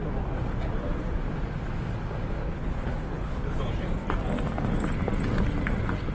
people waiting and talking at the rail track, train passing by, a female anouncement, a train drives in and stops at the station
soundmap d - social ambiences and topographic field recordings